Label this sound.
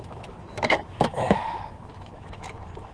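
fishing gear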